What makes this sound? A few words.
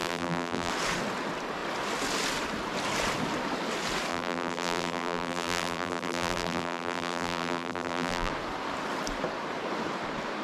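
wading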